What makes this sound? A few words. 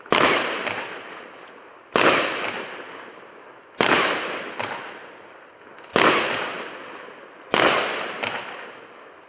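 firework cake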